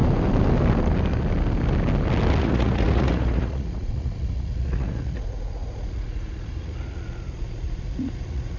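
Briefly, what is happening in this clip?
Motorcycle under way: a steady engine and road rumble mixed with wind rush on the bike-mounted microphone.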